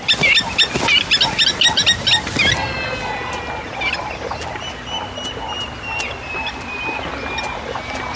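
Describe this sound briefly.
Plovers calling.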